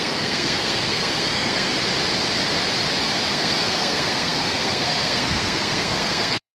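A river in strong flow, water rushing and churning over a shallow, rocky bed as a steady hiss; it cuts off suddenly near the end.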